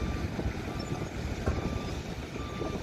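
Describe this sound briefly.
Diesel dump truck engines running with a steady low rumble.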